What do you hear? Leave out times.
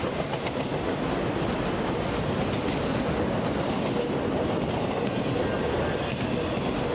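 Loaded autorack freight cars rolling past close by: a steady rumble and clatter of steel wheels on rail, with a faint whine that comes and goes.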